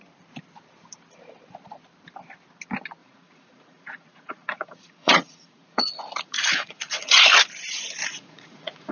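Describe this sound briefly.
Hand tools and small metal parts being handled.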